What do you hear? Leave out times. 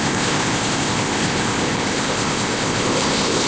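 Automatic rollover car wash running: its rotating brush gantry and water jets going over a car, a steady rushing hiss of spray over a machine hum.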